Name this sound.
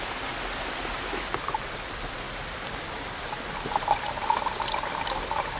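water pouring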